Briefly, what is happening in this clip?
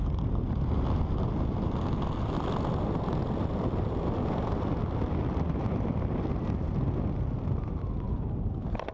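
Wind buffeting the camera microphone during a parachute canopy descent, a steady rumbling rush.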